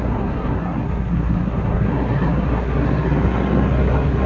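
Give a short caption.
Exhaust note of a Honda H'ness CB350's air-cooled single-cylinder engine, picked up close to the silencer while riding uphill.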